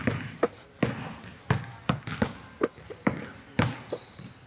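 Basketball dribbled hard on a hardwood gym floor, sharp bounces at about two a second, with a brief sneaker squeak near the end.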